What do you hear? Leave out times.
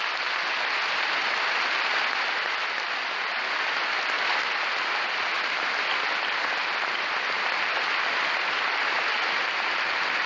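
A large audience applauding.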